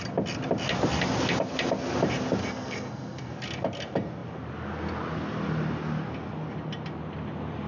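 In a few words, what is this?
hand tools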